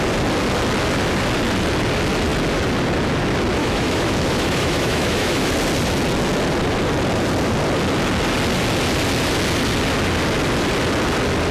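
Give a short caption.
RS-25 liquid-hydrogen/liquid-oxygen rocket engine (flight engine E2063) firing at full run in a static hot-fire test: a steady, loud rush of exhaust noise.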